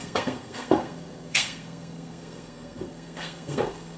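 Footsteps and light knocks in a small room, irregularly spaced, with a sharper click about one and a half seconds in, over a steady low hum.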